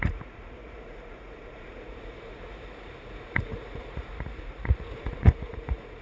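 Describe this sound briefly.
Steady rolling hum of longboard wheels on asphalt, with wind on the microphone during a downhill ride.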